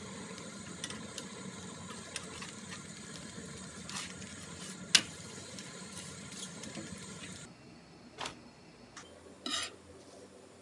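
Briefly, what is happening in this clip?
Beaten egg sizzling as a thin egg sheet fries in a lightly oiled nonstick frying pan, with scattered clicks and scrapes of a utensil against the pan.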